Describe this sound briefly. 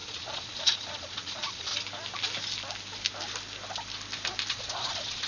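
Pet rats fishing peas out of a glass bowl of water: a light, irregular patter of small clicks and splashes from their paws, teeth and peas against the water and glass.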